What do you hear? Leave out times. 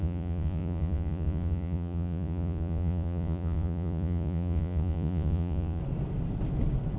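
A car driving along a city road at about 50 km/h, heard from inside its cabin: a steady low rumble of engine and tyre noise.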